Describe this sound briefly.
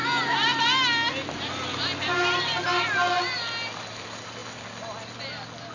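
Old pickup truck's engine running steadily as it tows a loaded hay wagon, with people's voices calling out over it.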